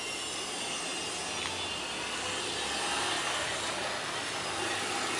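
Steady rushing background noise, like a hiss, with no distinct strokes or events.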